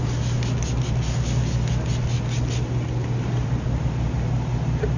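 A steady low machine hum, with a quick run of about ten short, high hissing strokes over the first three seconds.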